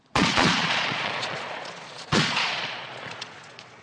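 Two shotgun shots about two seconds apart, each followed by a long fading tail.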